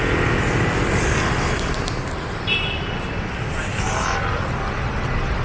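Steady rumble of city street traffic, motor scooters and cars passing, with a brief high tone about three seconds in.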